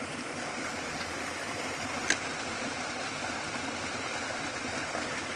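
Steady rushing of a small mountain stream, with one short sharp click about two seconds in.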